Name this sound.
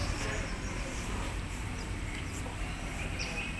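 birds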